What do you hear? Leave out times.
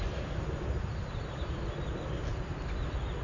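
Outdoor ambience.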